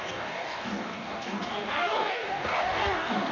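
Basketball being dribbled on a hardwood arena court, with repeated bounces over the steady noise of an arena crowd.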